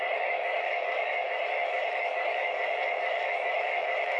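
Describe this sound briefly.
Lionel Conrail SD60 model locomotive's RailSounds diesel engine sound, a steady, slightly hissy idling rumble from its built-in speaker.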